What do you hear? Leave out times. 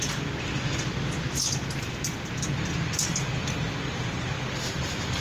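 A few short, sharp scratchy clicks.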